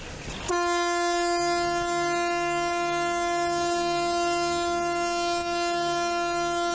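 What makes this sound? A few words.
ship's horn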